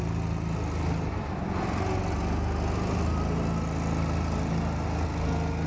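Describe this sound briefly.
Coot ATV's engine running steadily under way, with a constant mechanical drone as the vehicle drives along.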